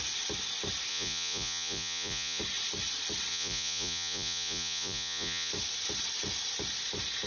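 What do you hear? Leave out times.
Philips fully automatic espresso machine frothing milk through its milk carafe.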